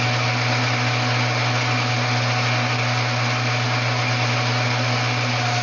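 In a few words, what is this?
lathe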